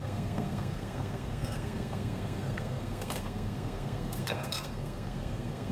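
A steady rushing noise with a few light clinks of metal utensils against a cooking pot and dishes.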